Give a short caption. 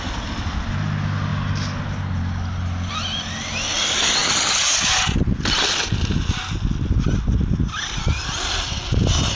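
Brushless electric motor of a 1/5-scale RC buggy whining up and down as it accelerates over dirt, over a steady rush of wind on the microphone.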